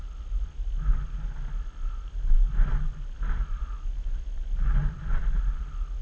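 Wind buffeting the camera microphone in a steady low rumble, with the rustle of the player moving between bunkers and a few sharp knocks near the middle.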